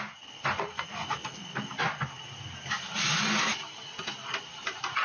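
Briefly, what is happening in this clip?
Small plastic soda bottles and cardboard juice boxes being set down and pushed into clear plastic organizer bins: a steady run of light knocks, clacks and taps.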